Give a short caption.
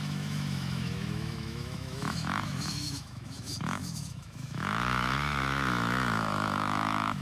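Yamaha motocross bike engine revving up and dropping back several times as it accelerates through the gears on a dirt track.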